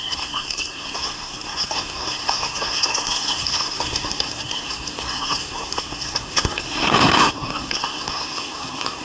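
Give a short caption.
Leashed dogs wading and moving through shallow pond water and dry reeds, with scattered splashing and crackling.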